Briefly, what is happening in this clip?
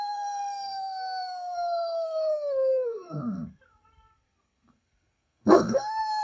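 German Shepherd howling: two long howls, each starting high and sliding slowly down in pitch.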